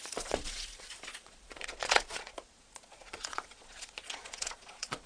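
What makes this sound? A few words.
card pack wrapper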